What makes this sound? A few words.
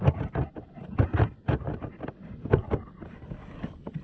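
water splashing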